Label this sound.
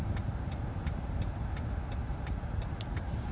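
turn signal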